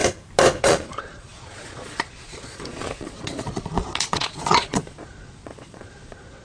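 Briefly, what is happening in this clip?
Hammer tapping on a 22 mm socket used as a drift, driving a new angular contact ball bearing into the clutch release (adjusting screw) plate of a Harley Sportster.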